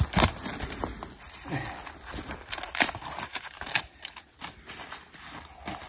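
Dead branches and sticks being handled and set down on a dry forest floor: scattered sharp knocks and cracks, the loudest about half a second, two and a half and three and a half seconds in, among rustling of dry twigs and pine needles.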